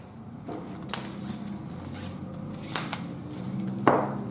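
Ratchet strap being handled: a few light clicks and rustles about a second apart, over a steady low hum, with a brief louder noise near the end.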